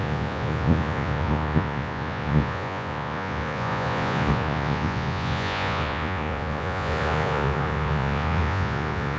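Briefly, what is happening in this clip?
City street traffic.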